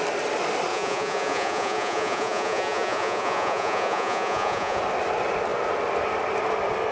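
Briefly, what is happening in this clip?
Several O-gauge electric toy trains running at once on three-rail track: a steady mechanical rattle and whir of motors, gears and metal wheels, with light ticking as wheels pass rail joints.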